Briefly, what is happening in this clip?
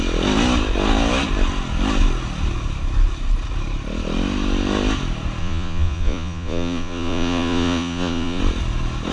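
Off-road motorcycle engine revving up and down over and over as the bike is ridden hard along a dirt trail.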